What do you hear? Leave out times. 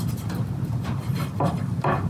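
Two glued lumber boards being handled and pressed together by hand on a wooden bench.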